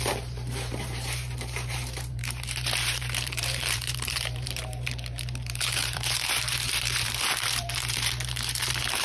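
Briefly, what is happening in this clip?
Clear plastic wrap around a bundle of small bags of diamond-painting drills crinkling as it is handled.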